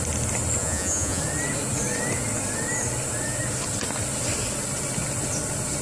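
Outdoor ambience: a steady high hiss with a low hum beneath it. A bird calls a run of short rising chirps, about two a second, from about a second in. A single sharp click sounds a little past the middle.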